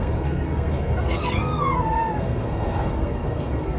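A stray cat meowing once: a single drawn-out meow of just over a second that rises in pitch and then slides down.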